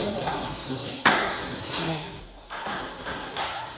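Celluloid-type table-tennis ball clicking against the table and bats: a string of sharp, irregular taps beginning about a second in, with low voices in the hall.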